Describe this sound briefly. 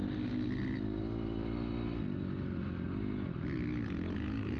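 2006 Honda CRF250R's four-stroke single-cylinder engine being ridden hard around a motocross track, its pitch rising and falling again and again with the throttle and gear changes.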